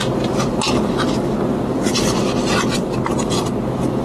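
Trading cards being handled and shuffled between the fingers: scattered soft flicks and rustles of card stock, the sharpest about a second in, over a faint steady background hum.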